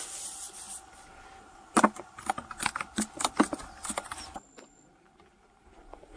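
Plastic bag rustling as a hand presses it down in a plastic bucket. About two seconds later comes a quick, irregular run of sharp clicks and knocks, like handling on the bucket and gear, which stops about four and a half seconds in.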